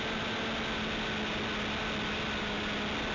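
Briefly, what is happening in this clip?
Single-cylinder model aircraft engine running hard in flight, heard very close and loud from just behind it, a steady buzzing note over wind rush.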